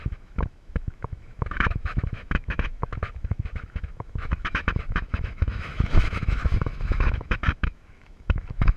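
Irregular scraping, rustling and knocking close to the microphone: handling noise from a body-worn camera as the wearer moves about on rock. The scratchy rustle is densest about six to seven and a half seconds in.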